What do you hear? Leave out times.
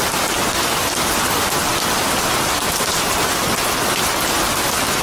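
Steady rain falling on a garden's broad, glossy leaves, an even hiss with single drops ticking sharply here and there.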